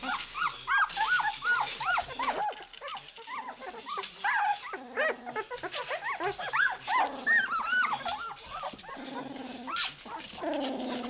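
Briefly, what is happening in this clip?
A litter of young goldendoodle puppies crying and whining together, many short high-pitched overlapping calls without a break.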